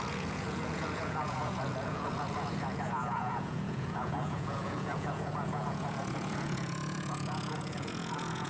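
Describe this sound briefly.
Off-road motocross bike engines revving as riders work the throttle over the jumps, the pitch swooping up and down, over a steady low engine drone.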